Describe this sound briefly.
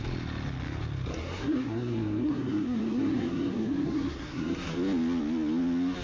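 GasGas 450 motocross bike's race-built four-stroke single-cylinder engine under hard riding, repeatedly revving up and falling off, with short throttle chops and gear changes.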